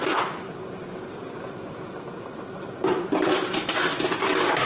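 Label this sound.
measuring cup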